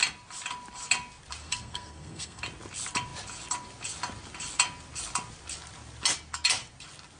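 A wrench working 10 x 1.5 bolts threaded into the back of a GMC Yukon's front wheel hub: irregular metallic clicks and clinks as the bolts are cranked down to press the rust-stuck hub out of the knuckle.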